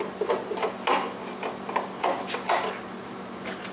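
Screwdriver and small screws clicking and tapping against a sheet-metal panel while screws are being put in: about seven sharp, uneven clicks over the first three seconds, the loudest a little after one second, then only faint taps.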